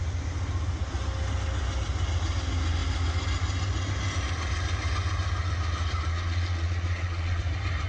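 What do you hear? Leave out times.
Amtrak P42 diesel locomotives pulling a passenger train away from the station, a heavy, steady engine rumble.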